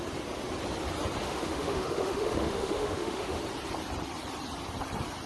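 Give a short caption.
Hurricane-force wind and driving rain, loud and gusting, with the wind buffeting the microphone.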